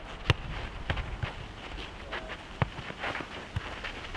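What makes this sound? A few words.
ball kicks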